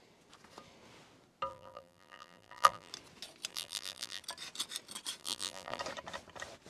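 Hand cleaning of a steel loader mounting pin: repeated short scraping and rubbing strokes, about three or four a second, with a metallic clink and brief ring about one and a half seconds in.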